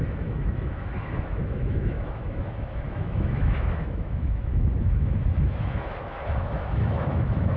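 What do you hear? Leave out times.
Boeing 737-800's twin CFM56-7B turbofan engines running at takeoff thrust as the airliner accelerates along the runway on its takeoff roll: a loud, continuous jet noise that swells and eases as it passes.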